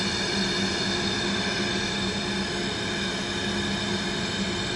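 Double-welding 3-ply flat mask machine running: a steady mechanical hum with a high whine, unchanging throughout.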